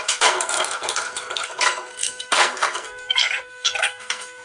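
Fast-forwarded metalworking on a catalytic converter's steel shell: rapid metallic clicks and clatter of snipping and handling the cut metal, sped up. A few high squeaky chirps come about three and a half seconds in.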